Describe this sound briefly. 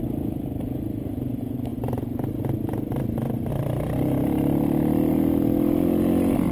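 Dirt bike engines running as the motorcycles ride a dirt trail, the engine pitch rising and falling with the throttle.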